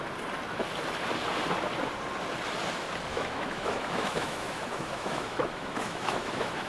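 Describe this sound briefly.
Wind buffeting the microphone over waves and splashing water.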